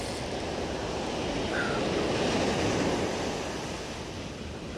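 Sea surf breaking on the shore. The rush of the waves swells to its loudest about two to three seconds in and then eases off.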